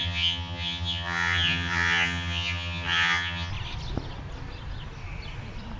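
Birds calling: quick high chirps at first, then three louder, longer calls between about one and three and a half seconds in, over a steady low background rumble.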